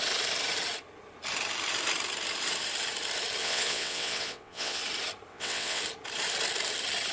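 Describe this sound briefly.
A spinning wooden vase on a wood lathe being sanded by hand: a steady rasping hiss of abrasive on the turning wood. The sound cuts out abruptly for short moments several times.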